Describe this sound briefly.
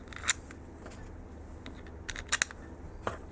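Irregular small clicks and light scrapes of hard plastic parts and screws being handled as the cover is fitted back onto a Hornady case prep trio, over a steady low hum.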